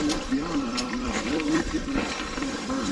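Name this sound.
humming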